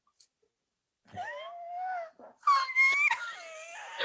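Women's high-pitched, wailing laughter, starting after about a second of silence and getting louder in the second half.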